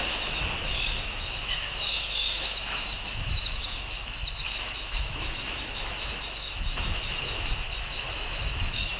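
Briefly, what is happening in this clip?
Wind buffeting an outdoor microphone in uneven low gusts, over a steady high-pitched hiss with scattered short chirps.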